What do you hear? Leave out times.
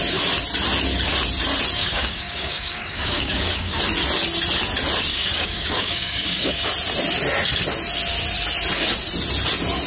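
Spray foam gun hissing steadily as it sprays two-component rigid polyurethane foam.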